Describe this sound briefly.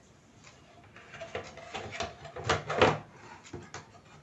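Plastic clock case and frame parts clicking, knocking and scraping as they are handled and pressed together.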